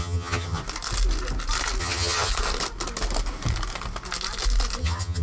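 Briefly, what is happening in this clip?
Foil wrapper of a baseball-card pack crinkling and tearing in the hands in irregular bursts as it is pulled open and the cards are slid out.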